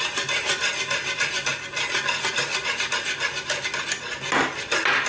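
Wire whisk beating milk and cornstarch in a saucepan, its wires scraping the pan in fast, even strokes, with two louder knocks near the end.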